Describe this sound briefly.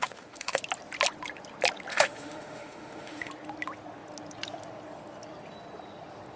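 Shallow stream water trickling steadily over rocks.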